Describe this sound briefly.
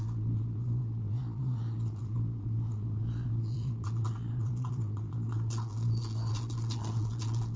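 Typing on a computer keyboard: a quick, irregular run of keystrokes that goes on throughout, over a steady low hum.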